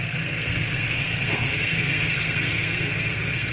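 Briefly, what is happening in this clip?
Polaris snowmobile engine idling steadily.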